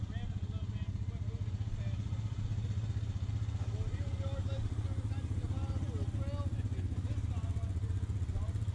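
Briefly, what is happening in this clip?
ATV engines running at trail speed, a steady low drone.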